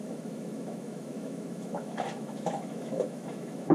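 A few light taps and knocks from things being handled on a worktable, then a sharper, louder knock near the end, over a steady low background noise.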